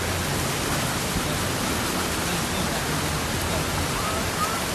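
A vehicle's tyres ploughing through flooded street water, throwing up spray: a steady rushing splash with a low hum underneath.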